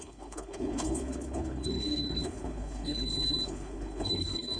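Toyota RAV4 engine started with the key, catching about a second in after a few clicks and then idling steadily, heard from inside the cabin. From about two seconds in, a dashboard warning chime beeps about once a second, typical of the unbuckled-seatbelt reminder.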